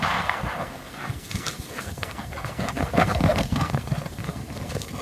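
Two dogs running along a dirt trail: light, irregular paw footfalls and panting.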